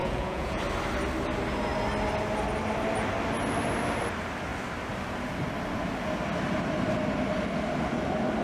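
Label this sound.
tram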